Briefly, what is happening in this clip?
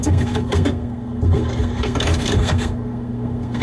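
Wire being fed by hand back through holes in wooden benchwork: scattered light clicks, knocks and rustles as the cable rubs and taps against the wood, over a steady low hum.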